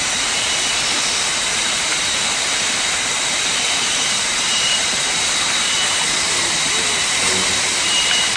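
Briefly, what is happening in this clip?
Steady high-pitched drone of tropical forest insects, with a few brief faint chirps scattered through it.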